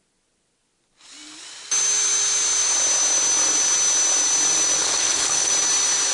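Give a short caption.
Cordless drill boring a hole through plywood.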